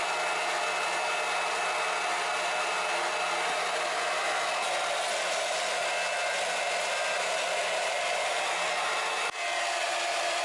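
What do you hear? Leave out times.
Electric pump running steadily as it circulates the water and glycol antifreeze mix through hoses in a bucket to flush and fill a hydronic heating loop.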